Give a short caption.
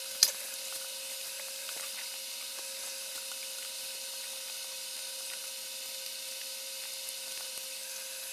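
Steady background hum with a thin high hiss, broken by a few sharp clicks.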